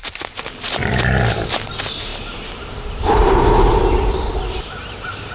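A few sharp clicks, then about three seconds in a big cat's low, breathy growl lasting about a second and a half, followed by faint forest ambience with a few thin, distant calls.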